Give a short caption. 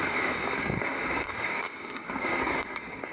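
Dog sled gliding over a packed snow trail: a steady hiss of the runners on snow, with several sharp clicks and knocks from the sled.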